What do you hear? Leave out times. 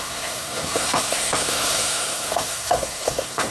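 Lamb mince frying gently in a pan with a soft sizzle, while a wooden spoon stirs and scrapes it against the pan. There are short sharp knocks of the spoon on the pan throughout.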